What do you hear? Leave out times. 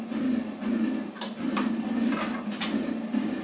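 Blower-fed gas forge burner running with a steady roar, together with the hum of its electric centrifugal blower.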